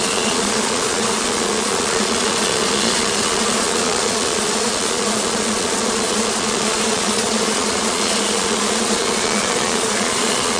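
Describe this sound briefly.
Honeybee colony humming steadily, a dense drone of many wingbeats.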